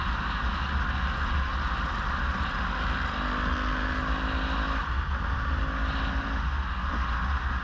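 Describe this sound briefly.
A vehicle on the move: its engine running under steady, heavy road and wind noise, with a low rumble.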